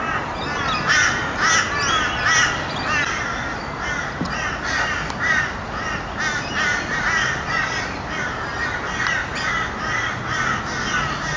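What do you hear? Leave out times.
A flock of birds calling, in several bouts of rapid, repeated short calls with brief pauses between them.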